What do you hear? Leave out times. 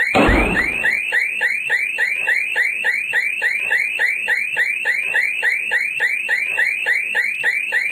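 Car alarm sounding with a rapid, unbroken warble.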